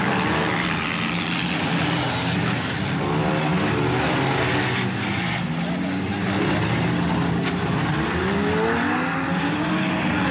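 Several front-wheel-drive demolition derby cars' engines running and revving at once, their pitches rising and falling over one another above a steady, dense din.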